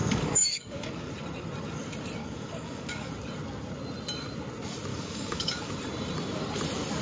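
Uttapams frying in butter on a large flat iron griddle, a steady sizzle. A metal spatula scrapes and taps against the griddle a few times as they are worked and turned over.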